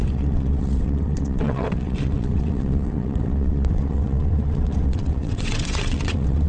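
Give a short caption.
Car driving on an icy, snow-covered road, heard from inside the cabin: a steady low rumble of engine and road noise.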